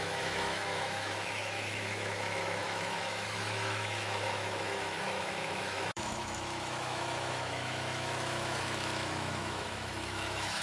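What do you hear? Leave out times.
Reciprocating saw running steadily as its blade cuts through the sheet-steel floor pan of a Mazda Miata.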